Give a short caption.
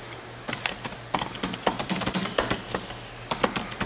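Typing on a computer keyboard.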